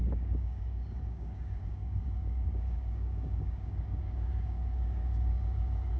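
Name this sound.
diesel locomotive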